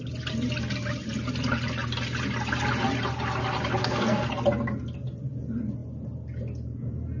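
Water pouring and splashing into a container, then easing off about five seconds in to a fainter trickle. This is the kitchen work of straining or rinsing soaked corn flour (masa) until the water runs clear.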